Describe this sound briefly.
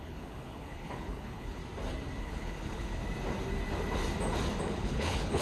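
R68 subway train accelerating out of the station and passing close by: a steady rumble of wheels and motors with clickety-clack over the rail joints and brief wheel squeal.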